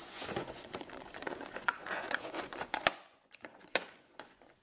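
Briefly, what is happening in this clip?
Crinkling and clicking of plastic toy packaging as a plastic tea set is unpacked, with plastic saucers being pulled from a clear moulded plastic tray.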